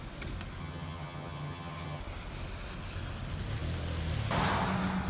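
Steady road rumble of a car driving on a wet street. About four seconds in, a vehicle passes close alongside, its engine note rising and its tyres making a short, loud whoosh on the wet road.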